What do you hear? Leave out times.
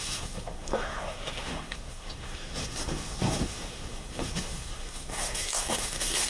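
Plastic wrapping torn and crinkled off sealed trading-card boxes, in two long stretches of crackling, with scattered clicks and knocks as the boxes and cards are handled.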